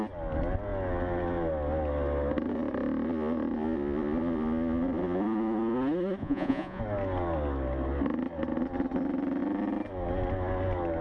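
Yamaha YZ85's two-stroke single-cylinder engine under way on a dirt bike, revs climbing and dropping continually with the throttle, with one sharp swing up and back down about six and a half seconds in.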